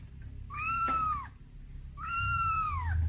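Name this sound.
kitten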